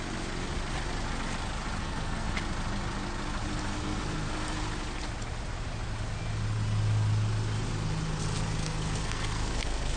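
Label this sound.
engine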